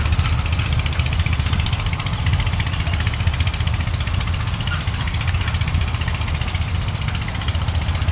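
A tractor engine running steadily at a distance while it ploughs a field, heard as a low rumble, with a thin, high, pulsing buzz over it throughout.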